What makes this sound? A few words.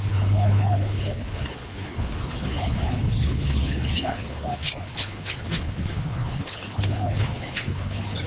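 safety wire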